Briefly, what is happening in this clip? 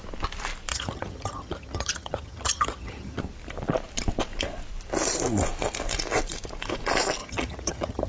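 Close-miked biting and chewing of whole shrimp with the shells on: the shells crunch and crackle between the teeth.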